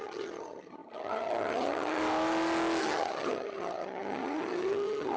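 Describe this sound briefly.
Drifting Ford Mustang: the engine revs hard and its pitch rises and falls again and again as the throttle is worked mid-slide, with the tyres squealing and hissing under the loud passes. It comes in several separate bursts.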